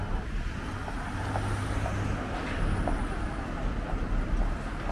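City street ambience with the steady rumble of passing traffic.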